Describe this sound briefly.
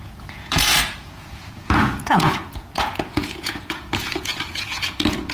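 Metal spoon clinking and scraping against a small bowl as a thick sauce of tomato paste and ketchup is stirred.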